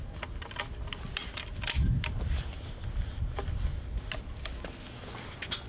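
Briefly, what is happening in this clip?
Scattered metallic clicks and clacks from a Springfield Model 1873 trapdoor rifle being loaded and readied: a round going into the open breech, the trapdoor breechblock closed and the hammer cocked.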